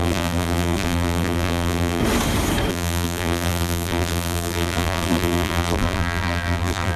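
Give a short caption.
Panasonic KV-S2087 sheet-fed document scanner feeding a batch of pages: a steady mechanical whirr of the feed rollers with repeated clicks as the sheets go through.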